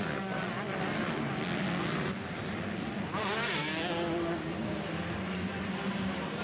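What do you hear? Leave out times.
A pack of motocross dirt bikes racing together, many engines revving over one another.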